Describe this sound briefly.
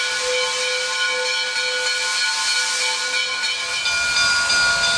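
Steam locomotive standing under steam.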